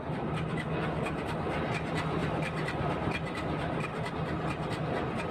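Steady engine-room din from a ship's running two-stroke main diesel engine, with a low hum and a fast, even ticking.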